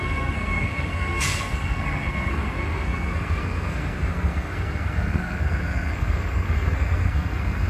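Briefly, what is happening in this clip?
Electric passenger train pulling away from the platform: a steady low rumble under a whine that climbs in pitch as it gathers speed.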